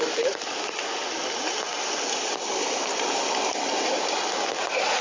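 Steady hiss of light rain, with scattered sharp drips and ticks.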